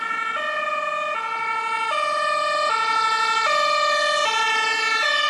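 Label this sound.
ambulance siren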